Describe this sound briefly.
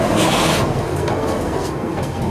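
A ThyssenKrupp elevator's automatic sliding car doors closing.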